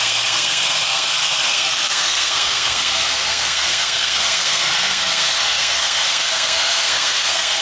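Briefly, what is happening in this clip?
Chopped spring onion bulbs sizzling steadily in hot oil in a non-stick frying pan.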